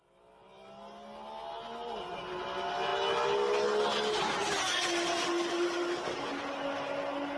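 Car engine rising out of silence, its pitch climbing as it gets louder. About halfway it drops to a lower, steadier note and then fades away.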